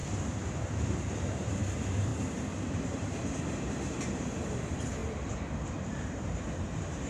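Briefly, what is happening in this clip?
Freight cars of a passing CN freight train rolling by, steel wheels rumbling on the rails.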